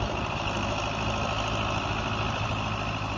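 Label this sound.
tractor engine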